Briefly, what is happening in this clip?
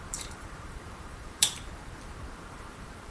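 Snow crab legs being cracked and snapped apart by hand and eaten close to the microphone.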